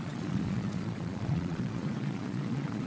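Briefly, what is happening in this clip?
Rainwater from an overflowing roadside ditch rushing in a sheet across grass and a driveway, a steady running and splashing.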